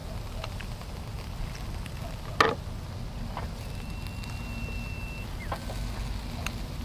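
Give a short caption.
Octopus skewers sizzling over a charcoal grill, with scattered sharp clicks and crackles. A bird repeats the same short trilled call.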